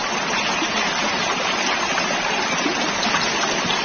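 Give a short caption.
Shallow rocky stream running over stones in a steady rush of water.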